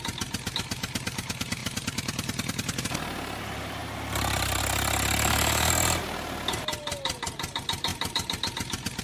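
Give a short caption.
Looped engine sound track: a rapid, even engine putter alternating with stretches of steadier, louder running.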